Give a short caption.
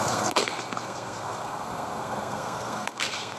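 Two sharp leather pops.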